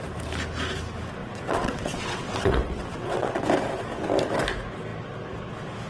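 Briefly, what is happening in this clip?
A cardboard box and plastic-wrapped parts being handled and unpacked on a workbench.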